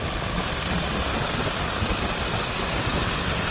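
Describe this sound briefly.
Riding a motorcycle along a street: steady engine and wind noise.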